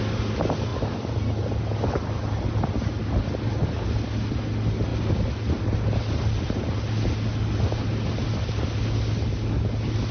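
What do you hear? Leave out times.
Tour boat's engine running with a steady low hum, under the rush of water along the hull and wind buffeting the microphone.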